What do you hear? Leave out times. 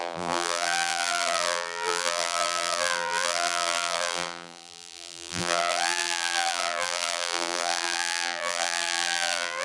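Electric angle grinder working sheet-steel body metal, its motor pitch sagging each time the disc bites and rising again as it is eased off.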